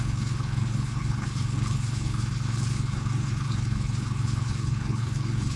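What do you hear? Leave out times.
Firefighting crawler rig's engine running steadily at a constant speed, pumping water out through a hose.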